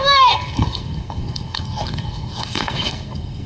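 A child says a few words at the start, then scattered small clicks and crinkles as a tape-wrapped cup and its packaging are handled.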